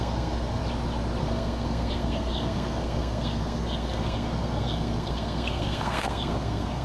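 Small birds chirping on and off over a steady low background rumble, with one brief scuff about five and a half seconds in.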